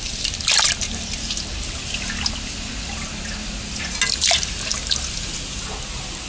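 Water splashing and dripping in a metal bowl as hands wash cut tilapia pieces, with two louder splashes, about a second in and again past the middle.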